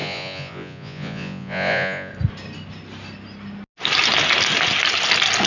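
Soft squelching of battered vegetable strips being mixed by hand in a steel bowl. About three and a half seconds in, after a brief gap, this gives way to loud sizzling and crackling as the pieces deep-fry in hot oil in a wok.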